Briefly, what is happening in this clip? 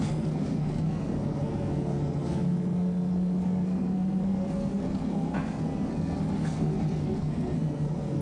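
Inside a ZiU-682G-016.02 trolleybus on the move: a steady low hum from the running gear, with a fainter whine that slowly rises and falls as the speed changes. A few short clicks and rattles come from the body.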